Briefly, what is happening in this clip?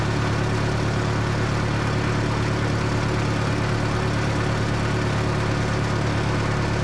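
John Deere 1010 crawler bulldozer's gasoline engine running steadily while its carburetor is adjusted to stop it surging.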